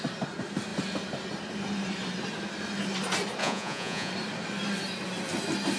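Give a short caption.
Freight train of loaded coal cars rolling past, wheels clicking over the rail joints with some wheel squeal under a continuous rattle.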